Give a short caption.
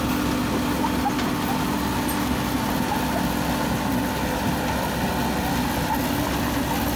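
Caterpillar E120B hydraulic excavator's diesel engine running steadily as the machine works.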